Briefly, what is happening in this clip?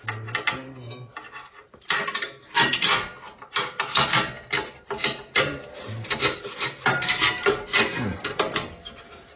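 Irregular metallic clicks, knocks and scraping from hands and tools working on an oil burner's housing and pulling out its ignition electrode and nozzle assembly.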